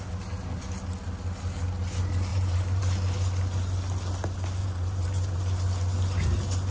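Truck engine running with a steady low hum.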